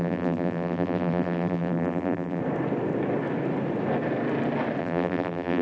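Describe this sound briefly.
Dirt-track race cars running together around the track, their engines blending into a steady, continuous drone.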